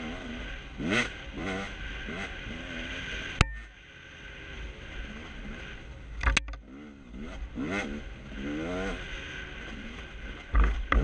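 Dirt bike engine revving up and easing off over and over as it is ridden hard, with wind rushing over the microphone. Two sharp knocks cut through, about three and a half and six and a half seconds in, and the engine drops back for a moment after the first.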